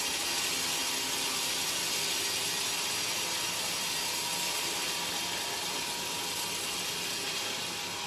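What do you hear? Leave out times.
Large band sawmill cutting a teak log, its blade running through the wood with a steady, dense rushing noise.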